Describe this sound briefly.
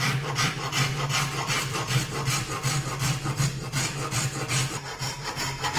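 A hand file rasping back and forth across a knife's wooden handle scales in quick repeated strokes.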